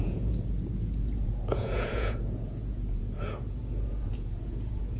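Close-miked breaths through the nose and mouth of a person eating: one clear breath about two seconds in and a shorter one about a second and a half later, over a low steady hum.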